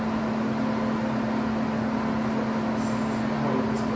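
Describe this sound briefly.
A steady mechanical hum with one strong low droning tone, unchanging throughout.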